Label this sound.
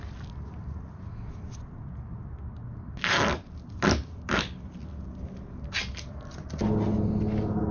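duct tape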